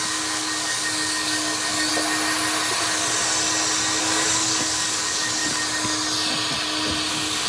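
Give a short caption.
Automatic car wash heard from inside the car: spinning cloth brushes and water spray make a steady whooshing noise with a constant low hum.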